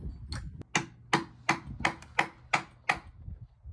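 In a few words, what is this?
hammer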